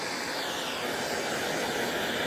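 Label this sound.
gas torch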